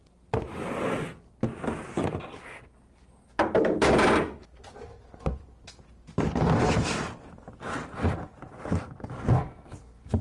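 Plastic storage totes with snap-on lids being handled and set into a pickup's slide-out bed: a series of knocks and thunks, with short scrapes as bins slide and are stacked.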